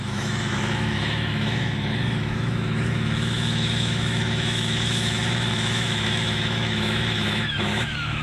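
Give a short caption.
John Deere 4240's six-cylinder turbo diesel running steadily under heavy load while pulling a four-furrow plough through the soil.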